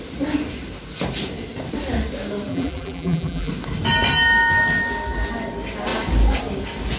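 A single bell strike about three and a half seconds in, a clear ringing tone that dies away over about two seconds.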